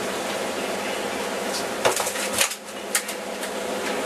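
Steady engine hum from the boat, with a cluster of sharp knocks and clatter about two seconds in and single clicks a little after three seconds and near the end, as gear is handled on the wooden boat.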